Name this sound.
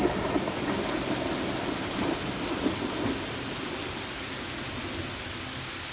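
thunderstorm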